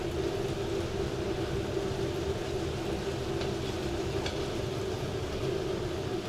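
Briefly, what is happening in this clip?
Rice for plov cooking in water and oil in a large kazan, a steady sizzle.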